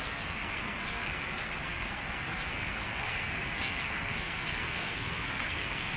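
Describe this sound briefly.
Steady outdoor background noise, an even hiss of the kind distant traffic and wind make.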